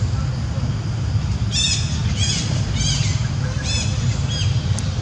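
A bird calling a run of short, high chirps, roughly two a second, starting about one and a half seconds in.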